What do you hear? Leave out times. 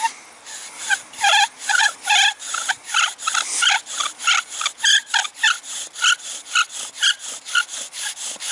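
Bow drill for friction fire: the wooden spindle, driven back and forth by the bow's cord, rubs and squeaks in the notched wooden fireboard with every stroke.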